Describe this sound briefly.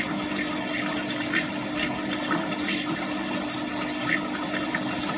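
Aquarium filter running: steady water splashing and bubbling with many small pops, over a low steady hum from the pump motor.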